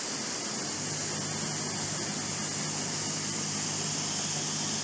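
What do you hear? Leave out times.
Steady air hiss from the air compressor and the air-purge system on the spindle of a MultiCam 3000 series CNC router, with a low hum from the servo-driven gantry that comes and goes as it is jogged around the table. The machine itself is barely heard over the air.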